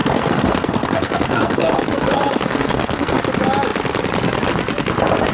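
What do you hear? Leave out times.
Many paintball markers firing rapidly at once, a dense, even stream of shots overlapping into a continuous rattle.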